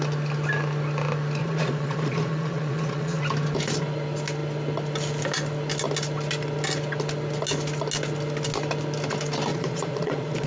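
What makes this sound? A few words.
hand tools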